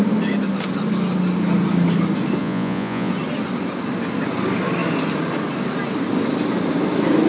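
Car cabin noise while driving slowly in traffic: a steady low engine and road rumble, with faint, indistinct talk underneath.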